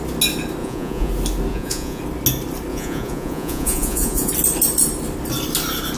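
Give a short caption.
Forks clinking and scraping against plates while eating, in scattered short clicks, over a steady low hum.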